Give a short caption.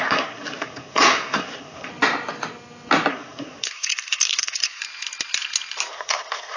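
Thin hardwood shelf boards being handled and slid into a wooden cabinet frame.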